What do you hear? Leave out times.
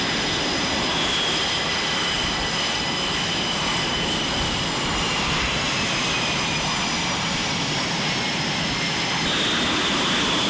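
Twin jet engines of a Blue Angels F/A-18 Super Hornet running on the ground while it taxis: a steady, loud turbine noise with high whining tones.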